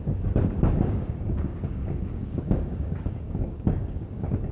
Lange Str., Hamm, Germany - first day of year
Nordrhein-Westfalen, Deutschland, 1 January 2015